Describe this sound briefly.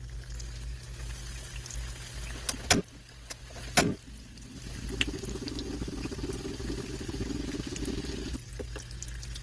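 Samosas deep-frying in hot oil in a small pan, the oil sizzling with a steady fine crackle.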